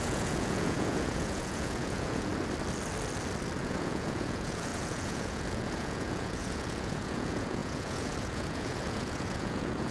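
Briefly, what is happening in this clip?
Airflow and wind rushing over the onboard camera of a radio-controlled model plane in flight, with the plane's motor and propeller running under the rush.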